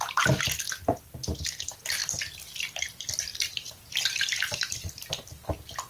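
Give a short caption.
Wet hands splashing in a basin of water and rubbing two bars of Dove and Caress soap together, making small splashes, drips and wet squishing.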